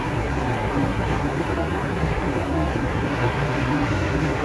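Steady machine drone with a low rumble and a constant hum, running evenly without change.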